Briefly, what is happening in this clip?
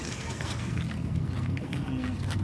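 Outdoor crowd ambience: faint voices of onlookers murmuring, with scattered light clicks and scuffs.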